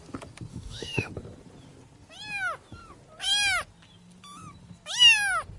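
Kitten meowing repeatedly: about five short, high-pitched meows, each rising and then falling in pitch, roughly a second or so apart.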